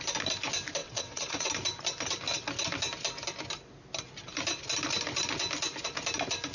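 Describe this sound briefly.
Wire balloon whisk beating egg yolks and grated pecorino in a glass bowl.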